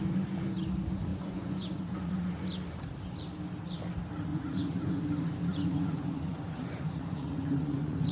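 A steady low mechanical drone, like a distant motor or engine, wavering slightly in pitch. Over it a small bird gives short, high, falling chirps, roughly one a second.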